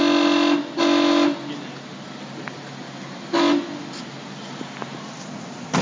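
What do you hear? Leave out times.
Car horn wired into the brake-light circuit, sounding in short loud blasts each time the brakes are applied.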